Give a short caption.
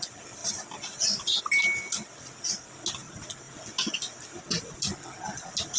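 Close-up eating sounds: wet chewing and lip smacks while boiled chicken is pulled apart by hand. They come as many short, irregular clicks.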